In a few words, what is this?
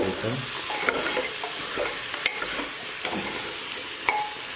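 frying meat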